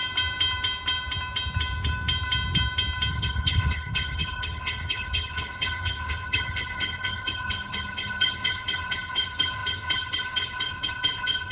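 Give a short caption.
Railroad grade-crossing warning bell ringing in a fast, steady rhythm of metallic strokes, the sign that the crossing is activated for an approaching train.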